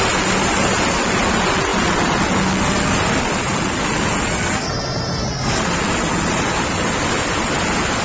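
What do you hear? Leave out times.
FPV racing drone's motors and propellers heard through the phone mounted on the drone: a steady, loud rushing noise with a faint high whine and slight shifts in motor pitch. The level jumps abruptly a few times.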